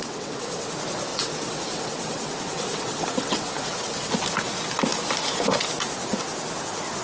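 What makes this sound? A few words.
dog claws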